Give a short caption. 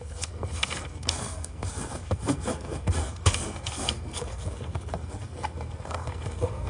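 Gloved hands pressing and smoothing creped flexible flashing tape around a round vent pipe on housewrap: faint, irregular crinkling, rustling and small scrapes of the tape and wrap, over a low steady hum.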